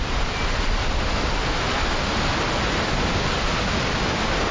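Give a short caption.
A waterfall about 80 metres tall plunging into its pool: a loud, steady rush of falling water. Uneven gusts of wind buffet the microphone with a low rumble.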